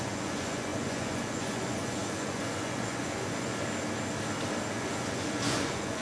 Mäetaguse Shop. Mäetaguse Estonia
sounds captured inside the local shop. recorded during the field work excursion for the Estonian National Museum.